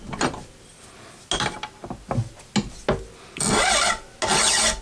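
Mill bastard file pushed by hand across the cut end of a steel DOM tube held in a vise, squaring the end. A few short, light strokes come first, then two longer, louder strokes near the end.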